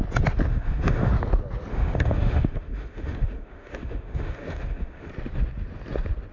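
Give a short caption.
Footsteps of people walking: irregular knocks over a heavy low rumble of wind buffeting the microphone.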